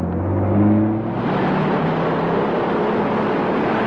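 Engine of a minivan pulling away, its pitch rising over the first second or so as it speeds up, then running steadily.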